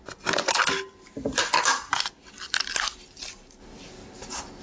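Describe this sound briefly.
Hands handling plastic slime tubs and lids and working slime into a glass bowl: irregular short crackles, rustles and a few sharp clicks.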